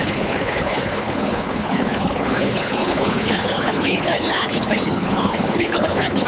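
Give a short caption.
Water and wind noise around a racing 470 dinghy in choppy water, with faint, indistinct voices and a steady low hum underneath.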